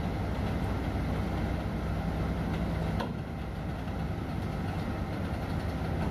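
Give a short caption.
Diesel power pack of a Cometto self-propelled modular transporter running steadily with a deep, even engine drone.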